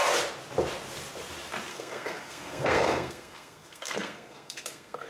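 Small plastic toy parts and their paper and plastic wrapping being handled: two brief rustles about three seconds apart and a few light clicks.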